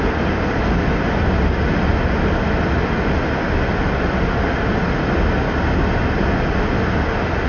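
CSX freight train's covered hopper cars rolling past, a steady rumble of steel wheels on rail, heard from inside a car.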